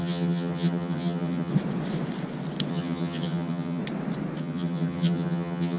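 Orange Garrett Pro-Pointer pinpointer scraping and poking through loose, damp soil in a dug hole: faint, irregular scratching with light ticks of dirt and grass stems.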